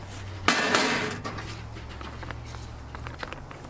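Salt poured from a pouch into a plastic bucket onto a turkey: a sudden rush of falling grains about a second in that fades over about a second, followed by a few faint ticks.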